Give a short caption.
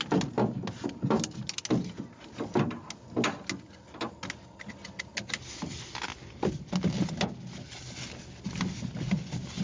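Objects being handled: a rapid, irregular run of clicks, knocks and clatters.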